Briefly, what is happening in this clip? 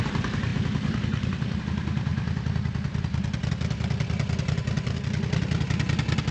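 Can-Am ATV's Rotax V-twin engine running through an aftermarket exhaust: a loud, steady, deep note of rapid firing pulses.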